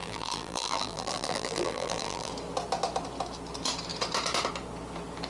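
Light clicks, clinks and knocks of an electric spice grinder's stainless-steel cup and lid being handled and lifted off the base after grinding. The grinder's motor is not running. The sharpest knocks come about half a second in and again around three and a half to four and a half seconds in.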